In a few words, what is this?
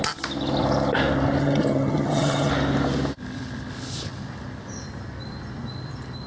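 air rifle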